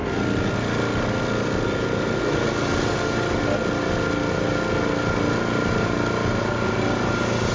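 Vacuum pump running steadily, evacuating the bell jar, with a thin high whine that comes in about half a second in.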